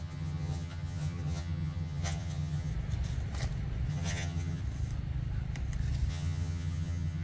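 A steady low rumble, with a few sharp crackles of dry leaf litter around the middle.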